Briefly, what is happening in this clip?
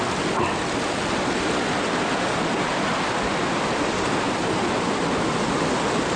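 Water of a small waterfall and burn cascading over mossy rocks, a steady, unbroken rush.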